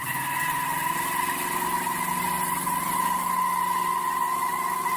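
A V8 car doing a burnout. The engine is held at high revs and climbs slowly, under the steady squeal of the spinning rear tyres.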